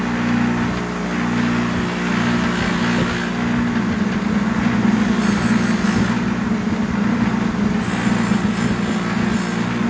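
Baldor bench buffer running, its white-rouge-loaded cloth wheel polishing a stainless steel percolator lid piece pressed against it: a steady motor hum under the rushing friction of metal on the spinning buff, a little louder and rougher from about halfway.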